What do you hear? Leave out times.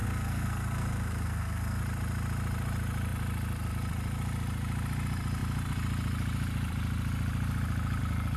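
Yamaha XS2's air-cooled 650 cc parallel-twin engine idling steadily on the parked bike, loud and close.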